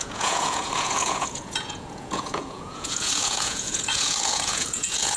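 Cornflakes being crushed between the fingers, a dry crackling crunch that eases off midway and then picks up again.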